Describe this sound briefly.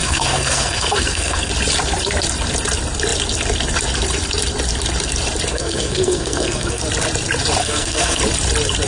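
Water from a garden hose trickling steadily into a plastic basin of leafy greens being rinsed, with light splashes and small knocks as the leaves are handled.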